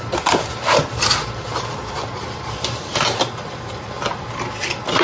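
Hands rummaging in a cardboard shipping box: a handful of short knocks and scrapes of packaging being handled, the loudest near the end.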